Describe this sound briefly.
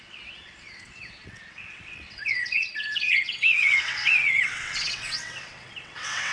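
Several songbirds singing at once: overlapping chirps, trills and quick whistled phrases in busy bursts.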